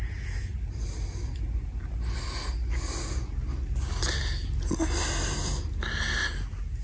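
A person breathing close to the microphone, soft breaths about once a second, over a steady low hum.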